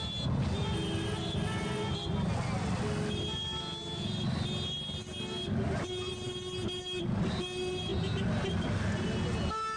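Congested street traffic thick with honking: many vehicle horns sounding in turn and overlapping, several held for a second or more, with a long horn blast near the end. Beneath them runs the steady low rumble of auto-rickshaw and motorbike engines.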